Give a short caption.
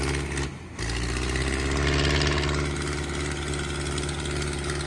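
Diesel farm tractor engines working under load to pull a trailer stuck in mud.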